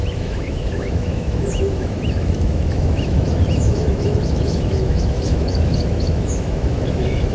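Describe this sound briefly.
Small birds chirping now and then over a steady low outdoor rumble.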